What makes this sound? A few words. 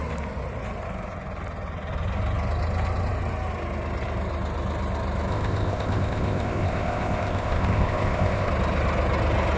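bulldozer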